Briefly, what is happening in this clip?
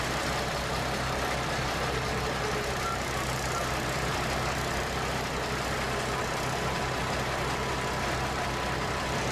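A vehicle engine idling with a steady low hum.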